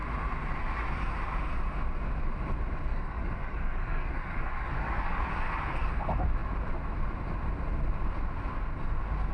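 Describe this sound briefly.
Steady road and engine noise inside a car cruising at motorway speed: a deep low rumble under tyre hiss, with a few brief swells in the hiss.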